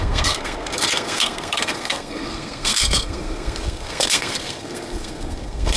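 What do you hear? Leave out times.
A homemade wooden mallet knocking on wood, with many lighter clicks of wood and tool handling between the strikes.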